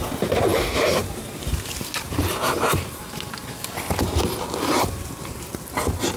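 A cloth rubbing and scraping over a car's plastic inner door panel in short, irregular wiping strokes.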